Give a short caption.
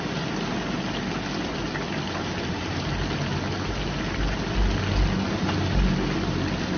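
Pork intestine adobo simmering in a wok on a gas stove: a steady bubbling, sizzling hiss of the boiling sauce.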